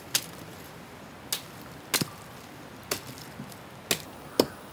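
Sharp knocks and snaps, six or so at irregular intervals of about half a second to a second, from cassava plants being dug and levered out of the soil with wooden poles.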